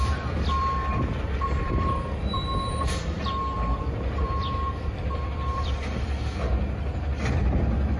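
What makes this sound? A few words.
garbage truck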